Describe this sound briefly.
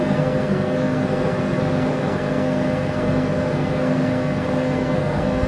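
INFICON Ecotec E3000 helium leak detector running up: a steady machine hum from its pumps, with a faint whine from the turbomolecular pump rising slowly in pitch as the pump accelerates.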